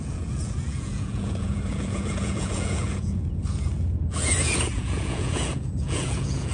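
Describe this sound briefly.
Axial Capra RC rock crawler's electric motor and gear drivetrain whirring as it climbs a loose dirt mound, with the tyres scraping and crunching on the dirt. The drive comes in stop-start stretches with a few short pauses.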